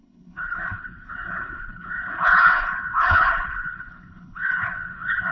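A crow cawing: about seven harsh caws in two runs, the loudest in the middle, with a short pause before the last two. A low steady rumble lies underneath.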